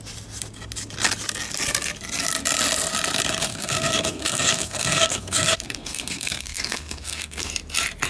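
P60 grit abrasive cloth rubbed back and forth over a copper pipe end and fitting, a rapid scratchy rasping of repeated strokes that starts about half a second in, with a thin squeak in the middle. The copper is being scoured clean and keyed with grooves before it is bonded.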